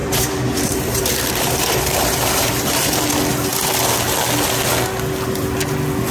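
Paper sandwich wrap crinkling and rustling in irregular bursts as a sub is rolled up in it, over a steady faint hum.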